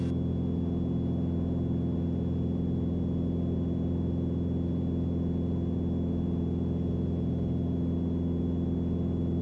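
Mooney's piston engine and propeller running steadily at go-around power as the aircraft climbs away after a bounced landing: an even drone with a stack of steady tones that does not change in pitch or level.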